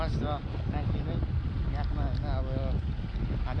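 Wind buffeting the microphone on a moving motorcycle, a steady low rumble, with a man talking over it.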